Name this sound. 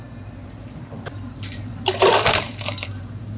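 ice cubes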